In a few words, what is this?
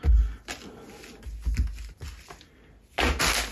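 plastic packaging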